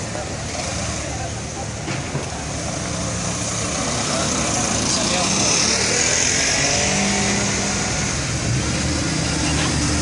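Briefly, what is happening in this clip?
Supercar engines on a street.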